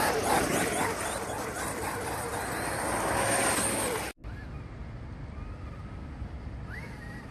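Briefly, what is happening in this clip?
Traxxas XRT RC monster truck driving hard over loose dirt, its 8S brushless electric motor whining up in pitch as it speeds up and its tyres scrabbling over the ground.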